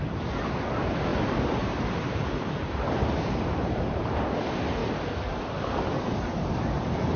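Sea waves washing onto the beach, a steady rush that swells now and then, with wind on the microphone.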